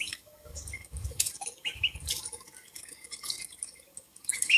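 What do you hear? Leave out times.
Ducklings drinking from a shallow bowl of water: faint dabbling splashes and bill clicks.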